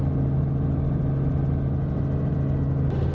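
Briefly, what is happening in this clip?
Helicopter engine and rotor running loud and steady, heard from inside the cabin as it lifts off and climbs.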